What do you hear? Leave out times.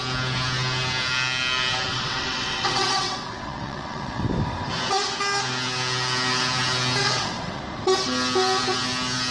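Truck air horns sounding in long, overlapping blasts, one horn taking over from another.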